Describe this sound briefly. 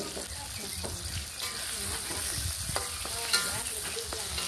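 Chopped chilies, tomatoes and shallots sizzling in oil in a wok, stirred with a metal spatula that scrapes and clinks against the pan.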